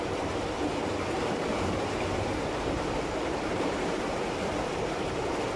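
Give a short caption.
Steady, even hiss of rushing water, with no separate drops, splashes or other events standing out.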